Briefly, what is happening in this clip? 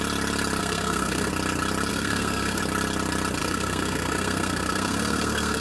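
Mariner 115 outboard motor running on a flushing hose, its newly replaced water pump pumping cooling water.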